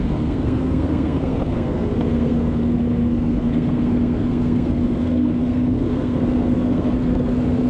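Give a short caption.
A semi-truck's diesel engine running steadily under way on the highway, a constant droning note with road and wind noise.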